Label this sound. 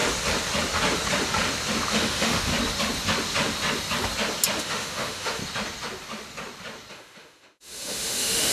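steam train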